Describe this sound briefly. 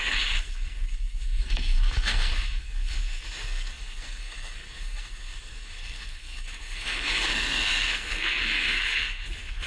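Snowboard scraping over packed snow in several long swells as the rider carves and slides.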